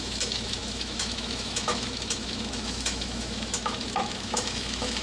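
Butter melting and sizzling in a frying pan on medium heat, with scattered sharp pops and ticks.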